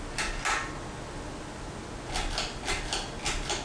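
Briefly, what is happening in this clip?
Ceiling fan's pull-chain switch clicking as the chain is pulled.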